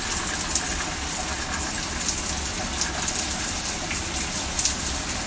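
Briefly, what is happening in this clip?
Shower running.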